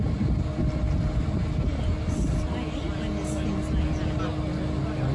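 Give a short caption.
Diesel engines of parked fire trucks idling steadily.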